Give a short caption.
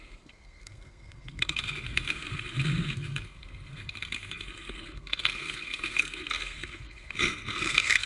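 Axial SCX10 radio-controlled crawler's electric motor and gear drive whirring as it drives through loose sand, with its tyres scraping and crunching.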